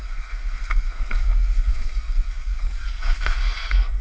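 Skis sliding and scraping over snow during a downhill run, with wind buffeting the GoPro's microphone as a constant low rumble. The scraping swells about three seconds in, and there are a few sharp clicks.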